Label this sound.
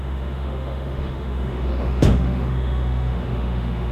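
car door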